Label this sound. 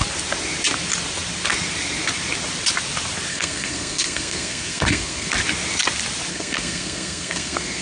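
footsteps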